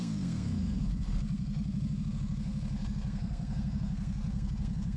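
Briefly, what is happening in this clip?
Ducati Supersport S's 937cc L-twin engine through its stock twin-tip exhaust, idling between quick throttle blips.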